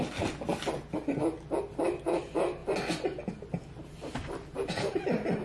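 Men laughing in short, breathy, stifled bursts, a few a second, with no words.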